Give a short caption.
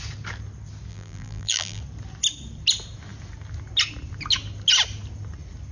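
Short, high-pitched animal chirps or squeaks, about nine of them in loose groups of two or three, each sliding quickly down in pitch.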